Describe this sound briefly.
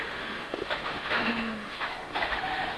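Rally car engine heard faintly from inside the cockpit as the car brakes and drops from third to first gear for a left hairpin, with a few brief surges in engine note.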